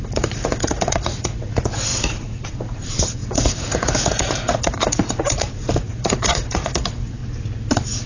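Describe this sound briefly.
Typing on a computer keyboard: irregular runs of key clicks with short pauses between them, a few keystrokes sharper than the rest, over a faint steady low hum.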